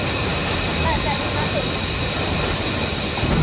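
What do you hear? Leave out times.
Large four-point contact ball slewing bearing being turned by hand, its steel balls rolling in the raceway with a steady rolling noise.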